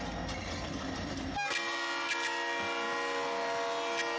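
Diesel freight locomotives rumbling past at close range. About one and a half seconds in, the locomotive's air horn sounds one long, steady chord of several notes.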